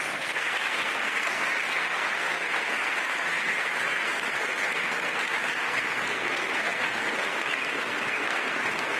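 Large audience clapping steadily; the applause breaks out suddenly and keeps going.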